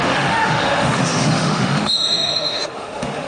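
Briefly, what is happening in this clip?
A basketball dribbled on a hardwood gym floor amid echoing gym chatter.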